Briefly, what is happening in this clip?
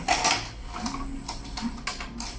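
A VHS cassette is pushed into a Philips VR151 video recorder and drawn in by its loading mechanism. There are several clicks and clunks.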